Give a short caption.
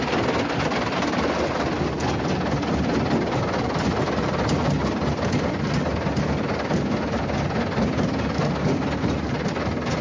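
RM J110 mobile jaw crusher running under load, with rock feeding over its vibrating feeder into the jaw and being crushed. It makes a loud, steady clatter with a fast, even rattle running through it.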